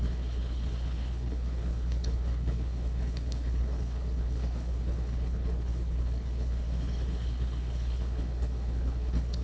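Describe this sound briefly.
Steady low hum of background noise from the recording setup, unchanging throughout, with a few faint clicks at scattered moments.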